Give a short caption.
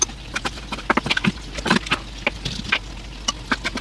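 Kitchen knife chopping plums on an end-grain wooden chopping board.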